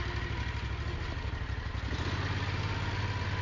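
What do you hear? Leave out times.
Predator 670 V-twin engine of a home-built go-kart running steadily under way, its firing pulses even.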